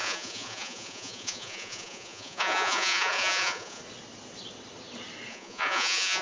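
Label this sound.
griddle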